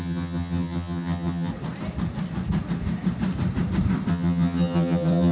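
Steam locomotive hauling a passenger train away with a repeated low rumble of exhaust beats and rolling coaches. A steady whistle tone comes in about four and a half seconds in.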